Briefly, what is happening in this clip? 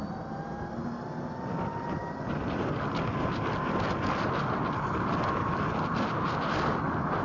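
Electric scooter pulling away from a stop.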